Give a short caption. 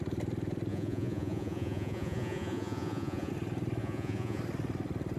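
Motorcycle riding at a steady speed: the engine running under a steady rumble of wind on the microphone.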